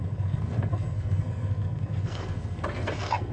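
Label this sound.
boat engine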